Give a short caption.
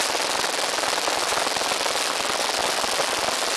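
Small engine running steadily and loudly beside a rebar bending machine, with a few brief light clinks of steel rebar.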